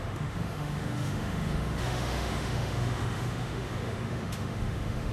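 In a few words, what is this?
traffic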